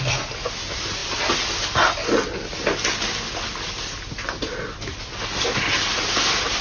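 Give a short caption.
Close, wet mouth sounds of eating soft braised eggplant in chili sauce: slurping, sucking and chewing, in irregular bursts.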